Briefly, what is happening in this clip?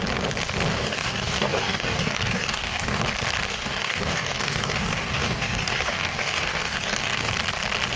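Heavy rain pattering steadily on a clear plastic bike-umbrella canopy, a dense, even hiss with a low rumble underneath.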